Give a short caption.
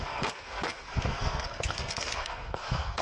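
Semi-automatic pistol fired in a fast string of shots, many of them in quick pairs.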